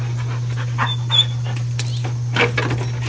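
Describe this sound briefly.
Dalmatian's paws and claws knocking and scraping against a wooden gate as it hops on its hind legs and springs up onto it.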